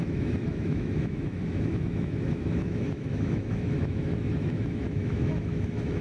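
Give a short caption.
Airbus A320 cabin noise on approach: the steady roar of the engines and airflow heard from a window seat, with a thin humming tone held at one pitch throughout.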